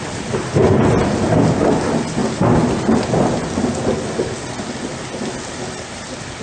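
Thunder rumbling over steady rain, with the strongest claps about a second and a half and two and a half seconds in, then dying away.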